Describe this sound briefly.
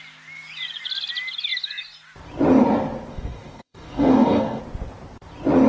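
Birds chirping over a low steady hum.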